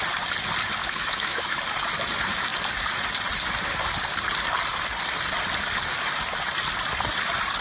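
Water overflowing a reservoir dam, a steady rushing hiss that holds unchanged throughout.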